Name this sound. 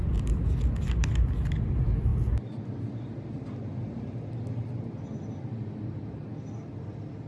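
background rumble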